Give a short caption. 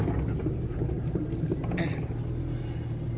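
Kato crawler excavator's diesel engine running steadily.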